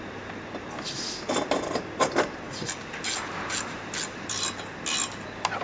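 Hand ratchet wrench clicking in a run of short strokes, about two a second, starting about half a second in, as bolts are run in on the 1JZ's turbo and exhaust manifold.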